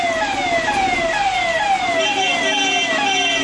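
Siren sounding in quick, repeated falling sweeps, about two and a half a second. A second, higher tone layers in about two seconds in.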